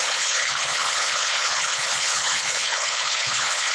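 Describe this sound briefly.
A whole spice-marinated chicken sizzling steadily in hot oil in a karai, with occasional clinks of a metal spatula against the pan as the chicken is turned.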